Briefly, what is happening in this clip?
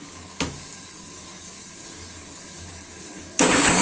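A few knocks.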